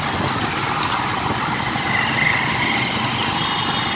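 Motorcycle engine running steadily while riding, mixed with road and wind noise.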